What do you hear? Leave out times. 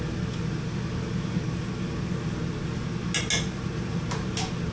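Steady low hum of the supply vessel's machinery in the galley.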